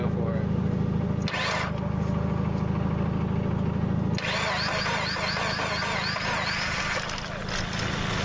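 Mazda Miata four-cylinder engine being started after its intake manifold and cleaned fuel injectors were refitted: a steady, even churning for about four and a half seconds, then an abrupt change to a rougher running sound.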